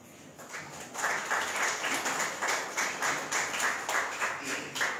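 A small group applauding, hand claps starting faintly about half a second in and growing to a steady clatter of claps from about a second in.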